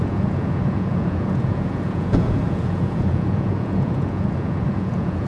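A steady low rumble of background noise, like a field recording, with a short sharp click about two seconds in and another near the end.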